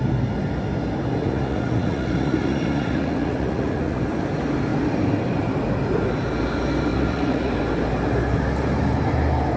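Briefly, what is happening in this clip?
Electric tram running.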